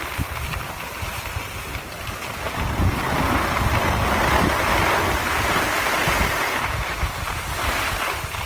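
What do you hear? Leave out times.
Wind buffeting the microphone, with a steady hiss of skis sliding over packed snow.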